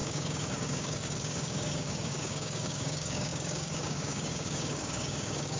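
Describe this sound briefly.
Outrigger boat's engine running steadily under way, with the hiss of water and spray over the hull and a few sharp knocks scattered through.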